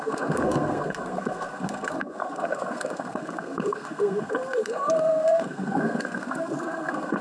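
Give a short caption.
Underwater ambience: a steady crackle of many small clicks, the sound of small rocks rolling across the sea floor in the current and tide.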